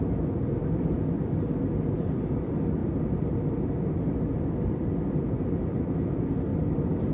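Steady low rumble of airliner cabin noise in flight: engines and rushing air heard from inside the cabin.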